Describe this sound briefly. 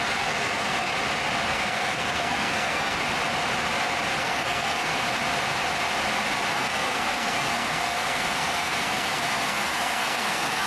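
Steady mechanical noise of a train running in a covered station.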